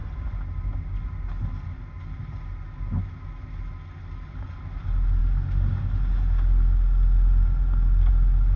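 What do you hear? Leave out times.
Low rumble of wind buffeting and tyre noise from a quiet vehicle driving a muddy dirt road, picked up by a camera on its front bumper.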